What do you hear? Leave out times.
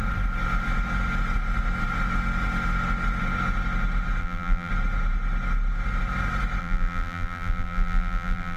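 Honda VFR800 V-TEC's V4 engine running at steady revs as the motorcycle cruises along, its even engine note mixed with a steady rush of wind and road noise, heard from a camera mounted on the bike.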